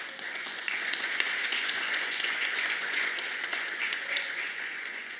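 Congregation applauding, a steady patter of many hands clapping that fades out near the end.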